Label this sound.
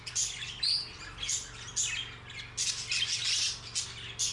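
parrot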